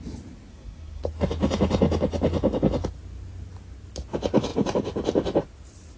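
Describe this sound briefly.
A coin scratching the coating off a scratchcard, in about six short bouts of rapid scraping with brief pauses between them.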